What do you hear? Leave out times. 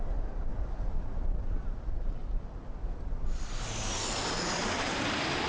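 Jet airliner passing low overhead: a low rumble.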